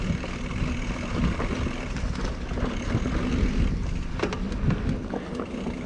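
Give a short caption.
Mountain bike riding along a dirt forest trail: a steady rumble of tyres rolling over the ground, broken by many small clicks and rattles of the bike over bumps.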